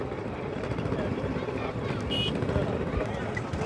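Outdoor ambience of a crowded open-air car market: a steady rumble of wind buffeting the microphone over indistinct background voices. A brief high-pitched tone sounds a little over two seconds in.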